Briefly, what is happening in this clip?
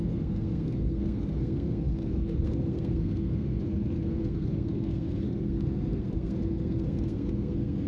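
Airbus A320 cabin noise during the landing rollout: a steady rumble of engines and wheels on the runway with a constant hum, easing off slightly as the aircraft slows.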